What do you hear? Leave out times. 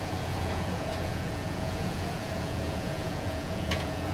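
Steady sizzle of battered fish deep-frying in a large karahi of hot oil, over a low, steady hum of traffic and street noise.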